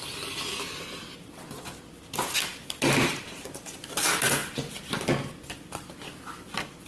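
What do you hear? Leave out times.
Crafting supplies being handled on a cutting mat.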